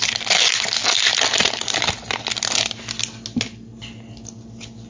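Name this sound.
foil wrapper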